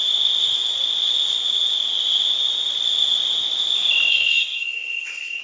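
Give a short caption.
Crickets trilling in one steady, continuous high chorus.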